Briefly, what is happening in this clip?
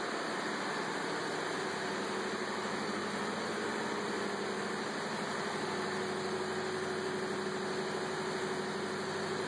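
Cassava starch processing machinery running: an electric gear motor drives the rollers of a machine pressing wet cassava pulp. It makes a steady, loud mechanical hum with a held tone in it.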